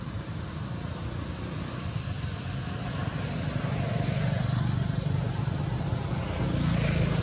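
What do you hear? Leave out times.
Steady low rumble of passing motor traffic, swelling and fading a few times.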